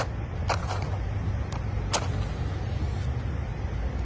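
A match struck on the striker of a matchbox: a few short scrapes, the sharpest about two seconds in, and the match lights.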